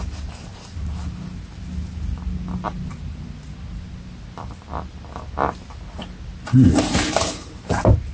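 Pages of an old paperback book being handled and turned, soft faint paper rustles and small clicks. About seven and a half seconds in comes a single sharp knock, the paperback being put down on the table.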